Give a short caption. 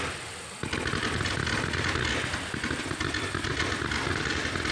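A 0.8-inch, 300-shot roman candle barrage firing in a fast, unbroken stream of sharp pops, like a machine gun.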